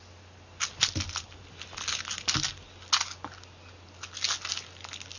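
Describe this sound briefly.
Crinkling, crunching rustles in several short irregular clusters as a cat grabs and bites a cat-teaser toy mouse, with a couple of soft thumps.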